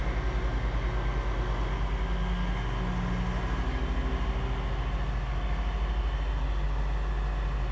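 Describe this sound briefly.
Heavy diesel semi-truck engine, the Peterbilt 389's Detroit Diesel Series 60 straight-six, running with a deep, steady exhaust rumble whose pitch steps up and down as it pulls away.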